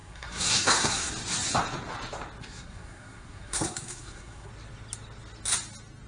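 Lengths of scrap electrical wire and cable being tossed onto piles on a concrete driveway, landing with about four light clattering knocks, over a steady low rumble.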